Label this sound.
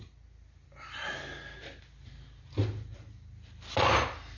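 breathing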